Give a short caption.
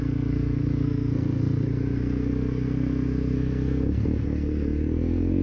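Honda CRF250L's single-cylinder four-stroke engine running steadily at low speed while the bike wades through flood water on the road, with a hiss of water spraying off the front wheel.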